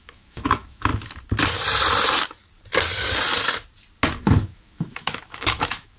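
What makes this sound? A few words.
cordless driver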